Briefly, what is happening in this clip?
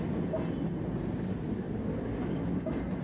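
New York City subway train rolling slowly through yard switches: a steady low rumble of wheels on rail with light clicks over the rail joints.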